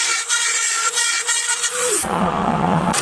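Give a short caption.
Hand-tool work on a pressed-steel toy trailer: metal scraping and prying with a pick, two loud rasping stretches that start and stop abruptly.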